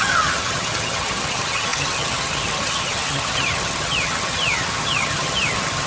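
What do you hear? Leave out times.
Birds calling outdoors.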